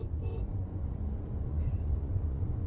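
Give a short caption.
Steady low rumble of a Toyota Innova Hycross cruising at about 70 km/h in sixth gear, heard inside the cabin: its 2-litre petrol engine is running at around 2100 rpm, mixed with tyre and road noise.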